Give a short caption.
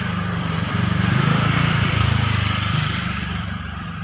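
A motor vehicle passing by with a low engine hum.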